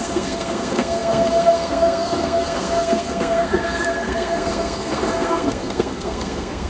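Furka Steam Railway train running along the track, its carriages rumbling and clattering over the rails. A steady ringing tone is held over the running noise and stops about five and a half seconds in.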